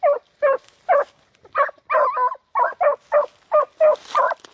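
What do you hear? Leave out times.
Young beagle hounds baying as they trail a rabbit: a few barks early.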